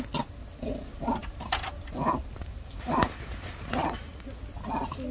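Vervet monkeys giving short, rough calls, one about every half second to second.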